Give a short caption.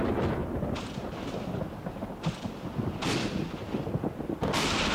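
Thunder from a thunderstorm: a rolling rumble with a few sharp crackles that eases off.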